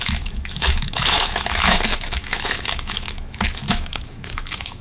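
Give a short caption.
Trading card pack wrappers being torn open and crinkled by hand, in irregular bursts of tearing and crackling.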